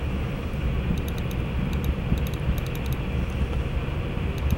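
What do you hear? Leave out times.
Typing on a computer keyboard: clusters of quick key clicks.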